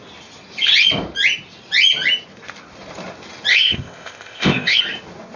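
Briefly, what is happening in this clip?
Cockatiel calling loudly close to the microphone.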